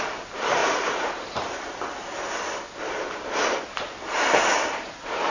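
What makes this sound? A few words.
breathing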